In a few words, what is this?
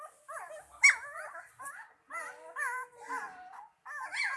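puppy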